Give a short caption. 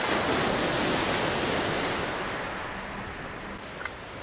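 Lake Superior surf breaking on the shore.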